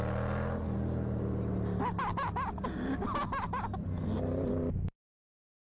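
Sport motorcycle engine running steadily while riding, with a wavering high-pitched sound over it from about one and a half to three and a half seconds in; the sound cuts off suddenly about four and a half seconds in, leaving silence.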